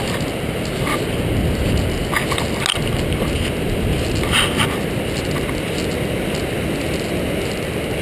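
Steady low rushing noise, with a few sharp clicks and scrapes; the loudest click comes about two and a half seconds in.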